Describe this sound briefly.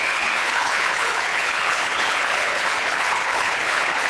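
Large audience applauding steadily during a stage curtain call.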